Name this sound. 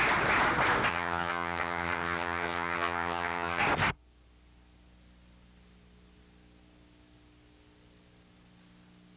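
applause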